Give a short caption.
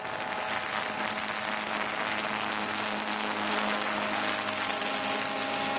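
XK X380 quadcopter's motors and propellers whining steadily under a rush of wind, heard up close from the camera on board.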